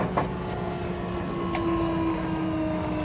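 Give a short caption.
Running sound inside a Keio 1000 series electric train: a steady rumble of wheels on rail under the whine of the inverter-driven motors.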